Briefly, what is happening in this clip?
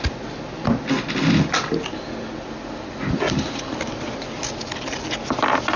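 Trading cards and card packs being handled.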